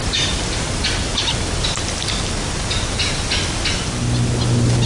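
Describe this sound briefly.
Short, high bird calls and chirps scattered over a faint background.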